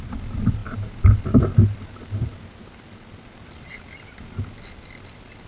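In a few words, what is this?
kayak hull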